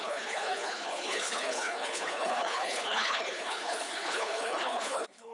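Crowd chatter: many people talking at once, a dense, continuous babble of voices that cuts off suddenly about four and a half seconds in.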